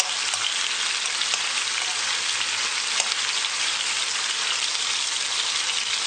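Thin slices of marinated chicken döner, cut straight from frozen, sizzling steadily in hot oil in a frying pan, with a few faint clicks as metal tongs turn the pieces.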